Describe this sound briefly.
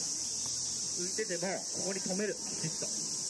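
Steady, high-pitched, continuous drone of cicadas singing.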